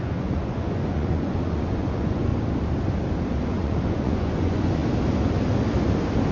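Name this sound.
wind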